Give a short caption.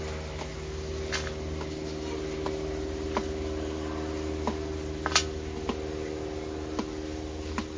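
Steady low mechanical hum, like an engine or motor running, that slowly fades. Scattered light clicks and taps sound over it.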